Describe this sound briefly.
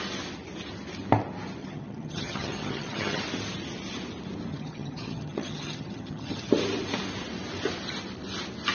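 Plastic courier mailer bags and inner plastic wrapping rustling and crinkling as they are pulled open and crumpled by hand, in irregular bursts with sharp crackles.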